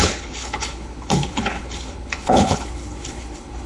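A handful of short sharp taps and knocks of tarot cards being handled and set down on a tabletop, the loudest about two and a half seconds in.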